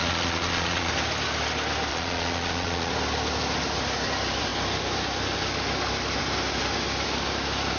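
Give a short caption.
Tractor-powered thresher running steadily while threshing mustard: a loud, unbroken machine noise over the tractor engine running under load.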